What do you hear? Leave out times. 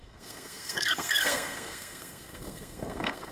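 Wind buffeting an action camera's microphone while walking on a country lane, with irregular footstep thuds.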